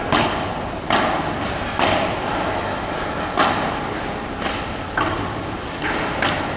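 Padel ball in play: about seven sharp knocks at irregular intervals as the ball is struck by paddles and bounces off the court and walls, each ringing briefly in the large hall; the strongest comes about two seconds in.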